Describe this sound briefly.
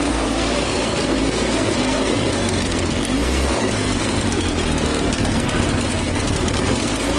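Four-horsepower Briggs & Stratton single-cylinder engine of a modified Craftsman lawn tractor running hard while the tractor is driven up a hill.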